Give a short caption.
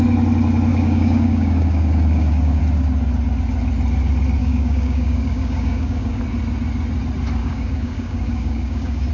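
Engines of off-road four-wheel-drive vehicles running at low speed as they crawl over rocks, a steady low rumble.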